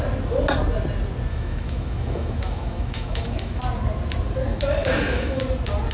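Irregular sharp clicks close to the microphone: one about half a second in, then about a dozen more, coming faster in the second half, over a faint low hum.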